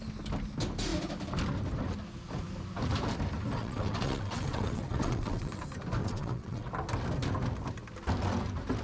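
Rear bin lifts of a Dennis Eagle Elite 6 refuse truck raising and tipping garden-waste wheelie bins: a dense clatter of waste tumbling out and plastic bins knocking, over the steady hum of the truck's engine and hydraulics. A short falling squeal sounds right at the start.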